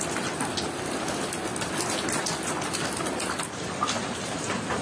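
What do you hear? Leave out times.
Steady rain falling.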